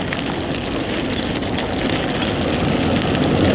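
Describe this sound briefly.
Steady crackling hiss of a bicycle ride: tyres rolling and wind on a chest-mounted camera's microphone, with a few sharp clicks.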